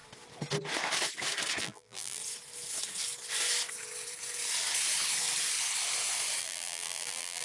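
Water from a garden hose running steadily into a metal basin of live crayfish, a broad even hiss, after a few clattering knocks in the first two seconds.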